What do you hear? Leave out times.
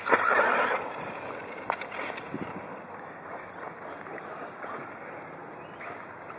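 Radio-controlled car driving in short runs.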